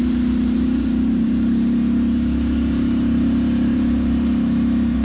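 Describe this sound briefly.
ATV engine running steadily while riding along a muddy trail, a continuous drone with a low pulsing beneath it.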